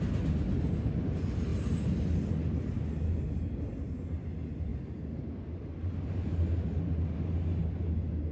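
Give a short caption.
Freight train passing close by: CSX diesel locomotives run past.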